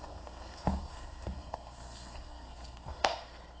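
Plastic margarine tub handled in rubber-gloved hands on a table: a dull knock about a second in and one sharp click a little after three seconds.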